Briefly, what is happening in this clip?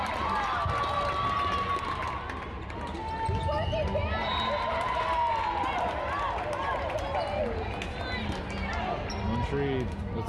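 A volleyball bouncing on the hard court floor amid players' shouts and chatter in a large hall. There are four short, high whistle blasts.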